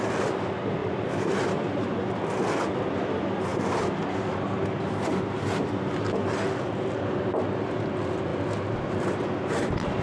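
A large knife cutting through a slab of crisp oranda snack, a short crunch and knock on the board about every second, with the sharpest knocks late on, over steady background noise with a faint low hum.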